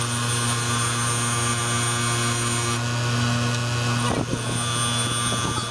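Bench grinder running with a steady hum while a steel roller chain is held against the wheel, the steel grinding with a hiss as the pin heads are ground down to break the chain. About two-thirds through the sound turns rougher, with light clicks and chain rattle.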